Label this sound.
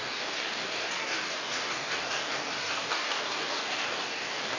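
freight train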